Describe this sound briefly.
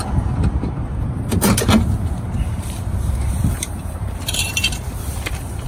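Plastic wheel-arch trim clips on a Nissan Juke being pried out with a clip-removal tool.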